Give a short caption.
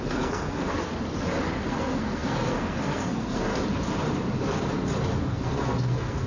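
VIA Rail passenger train running on the tracks: a steady low rumble with irregular clicks from the wheels and rails.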